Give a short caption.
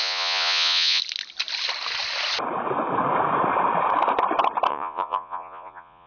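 Water splashing and sloshing as a wader digs with a long-handled sand scoop in shallow lake water, for a long stretch that cuts off suddenly. Afterwards, faint scattered clicks and knocks, muffled as heard from a camera under the water.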